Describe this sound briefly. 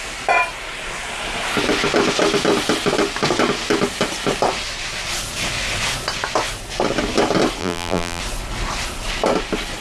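Noodles and cabbage stir-frying in a wok: a steady sizzle under repeated scrapes and clinks of a metal spoon against the wok as the food is tossed.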